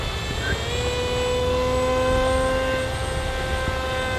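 Electric motor and propeller of a Wing Wing Z-84 RC flying wing whining steadily as it flies overhead, the pitch rising slightly about a second in.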